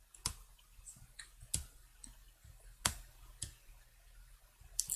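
Computer mouse button clicks: a series of quiet, separate clicks, roughly one every second or so, as menu items and dialog buttons are clicked.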